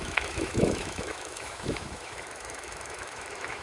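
Low outdoor rumble on a moving phone's microphone, with a few knocks about one and two seconds in.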